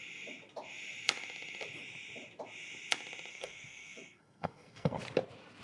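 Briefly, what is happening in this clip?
TIG welding arc on 1.2 mm 304 stainless sheet, fusion-tacking a butt joint without filler wire.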